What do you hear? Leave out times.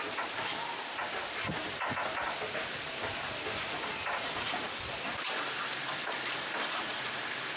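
Hand work on wood: scraping strokes.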